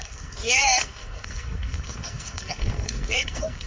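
A person's short, high, wavering cry about a second in, wordless, followed by a few faint voice fragments later on, over a steady low rumble of wind on the microphone.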